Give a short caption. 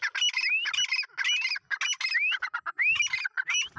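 Grey francolin (teetar) calling loudly.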